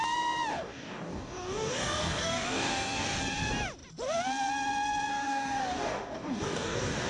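Four Emax RS2205 2300kv brushless motors on a 5-inch FPV quadcopter, spinning Racekraft 3D props, whining as the throttle is worked. The pitch falls about half a second in and climbs again. It cuts out almost completely about three and a half seconds in, then comes back up to a steady high whine.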